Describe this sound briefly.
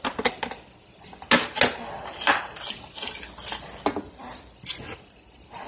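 Chopped vegetables being tipped into a stainless steel pan of broth and stirred with a ladle: soft rustling and scraping.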